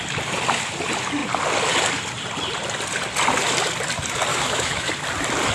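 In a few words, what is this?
wading footsteps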